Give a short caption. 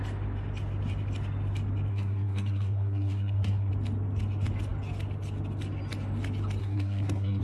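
Canada geese walking on a frozen pond, their feet making many irregular sharp clicks and scrapes on the ice, over a loud steady low hum.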